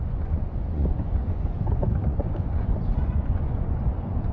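Wind on the microphone over outdoor ambience: a steady low rumble with a few faint ticks about two seconds in.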